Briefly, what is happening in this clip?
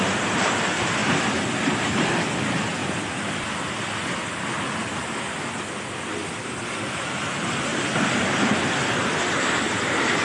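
Typhoon wind and heavy rain: a steady rushing noise that swells and eases a little, with no distinct tones or knocks.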